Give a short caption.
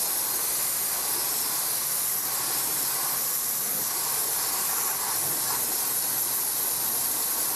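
Dry ice blasting gun running a continuous jet of compressed air and dry ice: a loud, steady hiss. It is blasting grime off the front strut and plastic fender liner of a car's wheel well.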